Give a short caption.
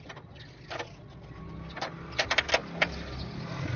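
Sharp metallic clicks and clinks from hand work on a tractor's rear axle hub.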